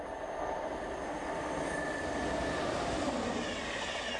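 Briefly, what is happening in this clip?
Trains running through a station on an electrified main line: the noise of wheels on the rails swells as a train comes through.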